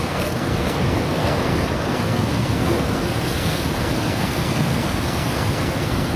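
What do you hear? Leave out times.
Strong wind blowing hard.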